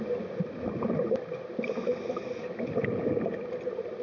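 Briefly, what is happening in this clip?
Underwater sound through a waterproof compact camera's microphone.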